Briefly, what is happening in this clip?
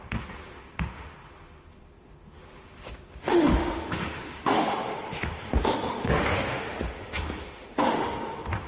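Tennis balls being struck with a racket and bouncing.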